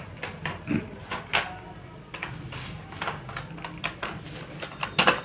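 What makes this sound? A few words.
toys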